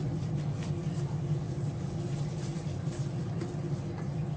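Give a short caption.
Gloved hands rubbing marinade over a raw duck: soft wet rubbing and rustling of thin plastic gloves on the skin, over a steady low machine hum.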